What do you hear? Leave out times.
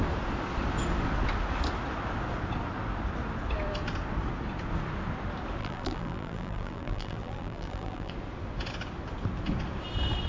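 City street noise heard from a moving bicycle: a steady low rumble of wind and road under passing traffic, with scattered sharp clicks and rattles.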